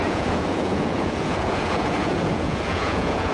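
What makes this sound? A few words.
jet airliner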